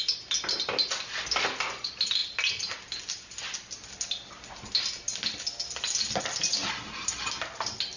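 Sunflower oil heating in a non-stick wok, crackling with irregular small pops and spits as it gets hot enough to fry meat.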